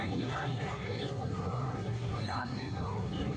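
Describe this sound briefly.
A woman talking over steady road traffic noise from a busy street junction.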